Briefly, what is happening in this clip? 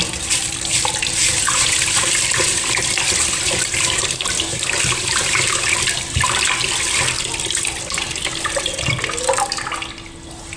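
Kitchen tap running into a metal pot in a stainless steel sink while rice is washed in it by hand.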